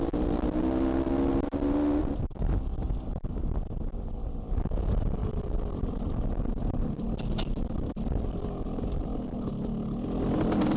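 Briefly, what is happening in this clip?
Dirt bike engine revving up and dropping back again and again as the rider shifts through the gears, loud and close with wind rushing over the microphone.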